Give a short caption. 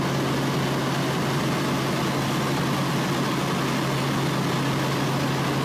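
Helicopter cabin noise in flight: the engine and rotor give a loud, unchanging drone, with a strong low hum under a dense hiss.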